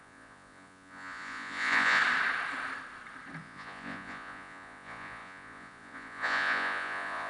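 Ice-hockey skate blades scraping on the ice close by, in two loud scrapes of about a second each: one about one and a half seconds in and one near the end.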